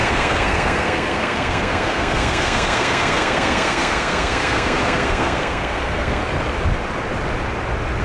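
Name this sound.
wind and waves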